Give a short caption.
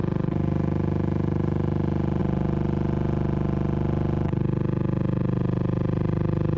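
Steady hum with many evenly spaced overtones that runs unchanged across the picture cuts, the noise of a soundtrack that carries no live sound.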